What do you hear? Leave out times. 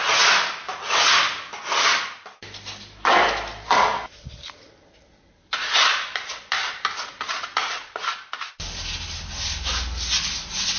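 Hand plane shaving a long strip of wood, stroke after stroke, in runs broken by short pauses.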